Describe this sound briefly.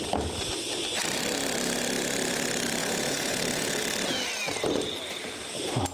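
Cordless electric metal shear running as it cuts through galvanized steel sheet: a steady high motor whine with the rattle of the cutting head.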